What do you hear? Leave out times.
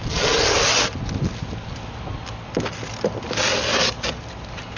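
Adhesive tape being peeled off a foam pool-coping form in strips.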